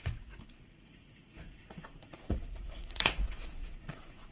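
Cellophane wrapping being crinkled and torn off trading card blaster boxes, in short scattered crackles. A dull thump comes about two and a half seconds in, then a sharp crackle just after.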